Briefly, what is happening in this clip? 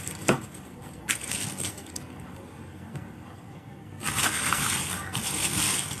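Plastic packaging being unwrapped by hand: black bubble wrap and clear plastic film crinkling and rustling, with irregular crackles and a few sharp snaps.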